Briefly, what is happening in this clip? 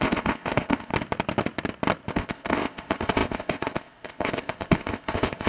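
Aerial firework shells bursting in rapid, near-continuous succession, a dense barrage of bangs and pops.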